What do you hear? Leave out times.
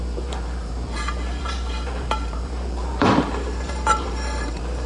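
A square dinner plate being handled and knocked against a hard surface: a few light clicks.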